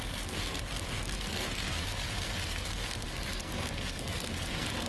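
Heavy rain beating on a car roof and windscreen, loud and steady, with a deep rumble underneath.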